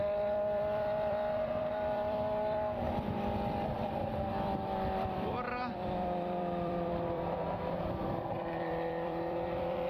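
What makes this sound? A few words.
motorcycle engine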